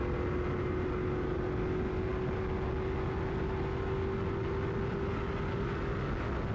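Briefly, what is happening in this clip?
Stadium Super Truck's V8 engine heard from inside the cab.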